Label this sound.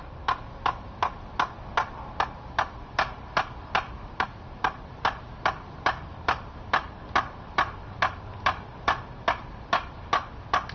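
knife chopping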